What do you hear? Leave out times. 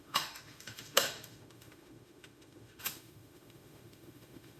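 A matchbox handled and a match struck.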